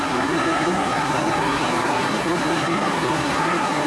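Police patrol car running at idle: a steady, even hum that holds without change.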